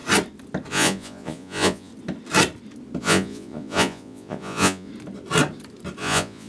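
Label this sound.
carving gouge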